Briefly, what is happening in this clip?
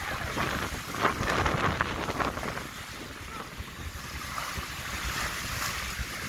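Small sea waves washing and breaking on a sandy shore, with wind buffeting the microphone as a low rumble.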